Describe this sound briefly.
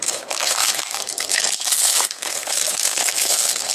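A foil trading-card pack (2013-14 Panini Contenders hockey) being torn open by hand, its wrapper crinkling and crackling.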